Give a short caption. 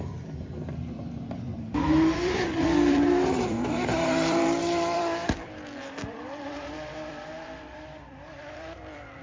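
Drift cars' engines being revved hard, the engine note rising and falling again and again as the cars slide, with tyre squeal.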